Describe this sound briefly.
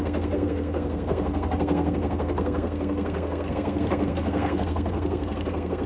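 LG TurboWonder 6.0 kg top-load washer (WT-T7012EN) spinning at speed in a spin-only cycle: a steady motor hum with a fast, continuous rattle as the machine shakes hard enough to seem about to self-destruct.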